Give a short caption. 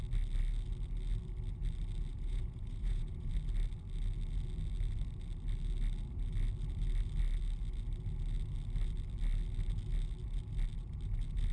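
Car driving, heard from inside the cabin.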